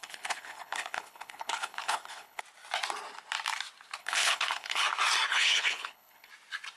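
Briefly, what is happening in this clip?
A small cardboard box opened by hand and a clear plastic tray slid out of it.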